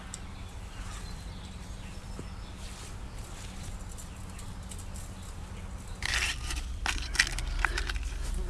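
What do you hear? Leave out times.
A low steady rumble.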